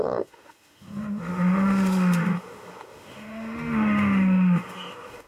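Two long, drawn-out animal calls, one after the other, each about a second and a half. They come after a few short, loud sounds at the start, and a single short call follows near the end.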